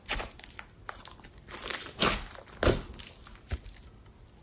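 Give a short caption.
Hands squeezing, stretching and poking a thick mass of slime with beads mixed in, giving an irregular run of sharp crackles and pops from trapped air and the slime pulling apart.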